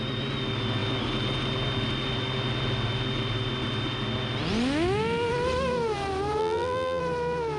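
A 7-inch FPV quadcopter's electric motors and propellers whir steadily with rushing air. About four and a half seconds in, the whine climbs sharply in pitch as the throttle is pushed, then wavers up and down with the throttle.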